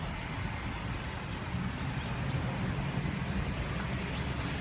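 Steady low rumble of vehicle noise from cars nearby.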